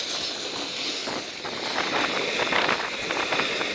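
Snowboard sliding and scraping over packed snow, with wind rushing over the microphone, an uneven hiss.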